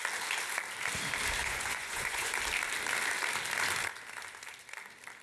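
Audience applauding, many hands clapping at once; the applause drops away sharply about four seconds in and fades out.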